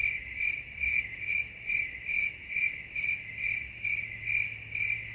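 Crickets calling: a steady high trill that swells about twice a second, over a low steady hum.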